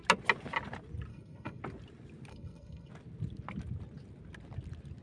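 Wind and water noise on a small fishing boat at sea, with scattered clicks and knocks as a fishing line is worked by hand; a sharp knock about a third of a second in is the loudest.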